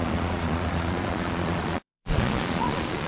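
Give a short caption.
Steady rushing of a mountain waterfall and stream cascading over rocks.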